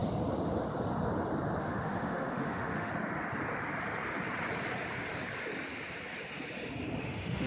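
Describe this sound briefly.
Ocean surf breaking and foam washing up around a rock at the shoreline, a continuous rushing wash that swells and ebbs.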